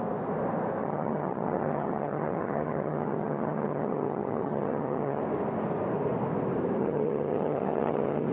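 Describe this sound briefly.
Saab JAS 39 Gripen fighter's single Volvo RM12 turbofan on the takeoff roll.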